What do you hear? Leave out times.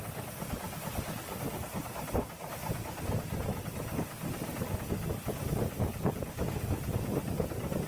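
A boat engine running steadily.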